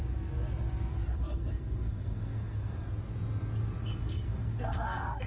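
Barkas B1000 van's engine running while driving, heard from inside the cab: a steady low drone mixed with road noise. A brief voice comes in near the end.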